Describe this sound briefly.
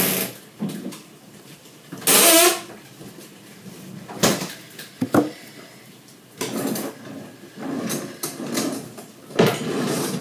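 Kitchen handling noises: irregular knocks, clicks and clatter of dishes, utensils and containers being moved about at the counter.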